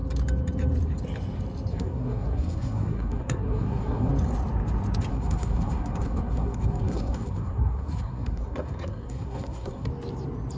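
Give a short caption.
Scattered light metallic clicks and clinks of hand tools and parts being handled, over a steady low hum.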